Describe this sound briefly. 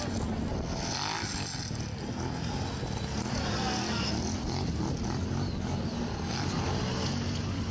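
Four-wheeler ATV engine running hard and revving under load as the quad climbs over rocks and through mud on an off-road course.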